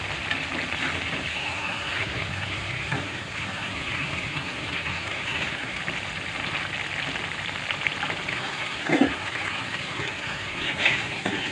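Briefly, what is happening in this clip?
Red chili balado sauce sizzling in a wok around fried eggs, a steady frying hiss. A metal slotted spatula scrapes and clinks against the pan now and then as the sauce is spooned over.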